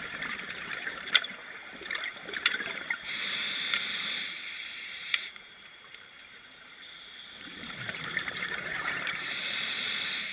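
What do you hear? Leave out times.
Scuba diver breathing on a regulator underwater: a hissing inhale alternates with a longer bubbling, gurgling exhale, about four breaths in all.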